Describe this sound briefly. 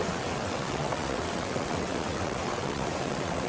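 Flash-flood torrent of muddy water rushing and churning in a steady loud roar of noise.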